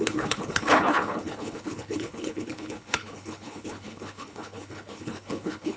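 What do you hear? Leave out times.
French press plunger pumped rapidly up and down to whip coffee into foam.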